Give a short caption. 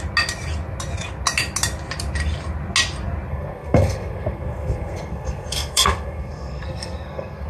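A spoon scraping and tapping against a ceramic bowl and a glass bowl as yogurt is spooned from one into the other: a scattered series of light clinks and taps.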